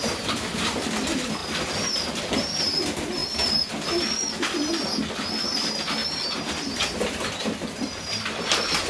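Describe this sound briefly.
Serbian Highflyer pigeons cooing.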